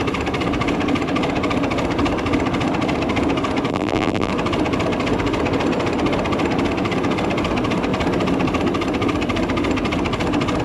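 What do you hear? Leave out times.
A 7.5-inch gauge miniature train running along the track, heard from aboard: a loud, steady, rhythmic mechanical clatter from the moving train, unbroken throughout.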